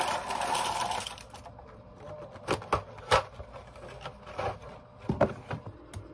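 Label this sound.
packaging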